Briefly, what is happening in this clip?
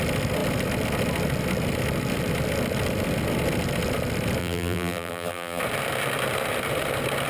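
Mini sprint race car's engine running hard, heard from the onboard camera with wind and wet-track noise.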